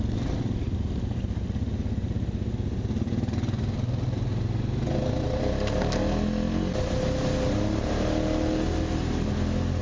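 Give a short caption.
2015 Honda Rancher 420 ATV's single-cylinder four-stroke engine running under way on a muddy trail.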